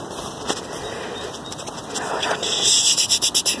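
Rustling and scratching handling noise as the phone camera is moved, louder and scratchier in the second half with a quick run of short strokes just before speech.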